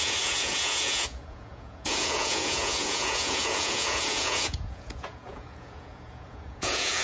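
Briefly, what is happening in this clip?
Airbrush spraying paint: a steady hiss of air in three spells.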